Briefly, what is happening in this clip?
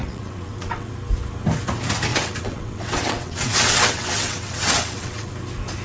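Sausages simmering in a frying pan of bubbling water and fat: scattered pops and crackles.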